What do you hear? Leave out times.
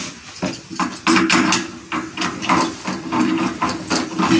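Pliers clicking and scraping on a stiff brass fitting on a plastic water pipe as it is worked round, in many irregular small strokes, with some water sound.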